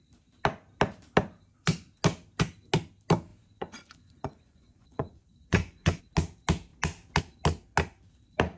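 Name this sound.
cleaver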